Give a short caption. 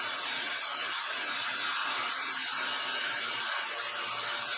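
Small bench belt sander running, with a hammerhead held against its 80-grit belt: a steady grinding over the motor's hum.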